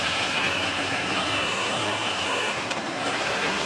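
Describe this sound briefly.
Suzuki GSX1400's 1402 cc inline-four engine pulling uphill.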